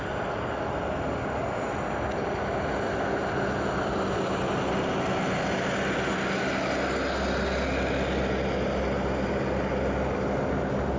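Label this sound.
car engine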